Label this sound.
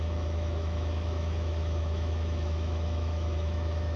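boat engine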